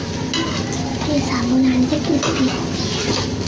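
A faint sizzling hiss of frying, with three sharp clicks of a utensil against a steel plate.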